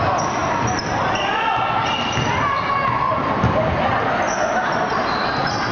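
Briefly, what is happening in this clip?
A basketball being dribbled on a hardwood gym floor, with sneakers squeaking, under steady crowd chatter in a large gymnasium.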